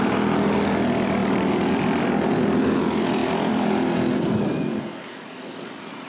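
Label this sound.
go-kart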